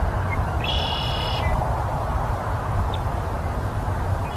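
Male red-winged blackbird singing: a few short notes, then one trilled phrase about a second in and a shorter one near the end. Steady wind noise rumbles on the microphone underneath.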